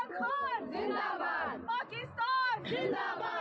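A group of women chanting protest slogans in loud, high-pitched shouts, a lead voice calling out short phrases that the group takes up. The chanting breaks off shortly before the end, leaving a low steady traffic hum.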